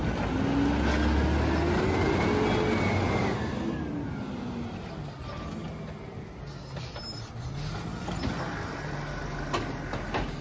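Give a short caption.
Peterbilt 320 automated side-loader garbage truck running at the curb.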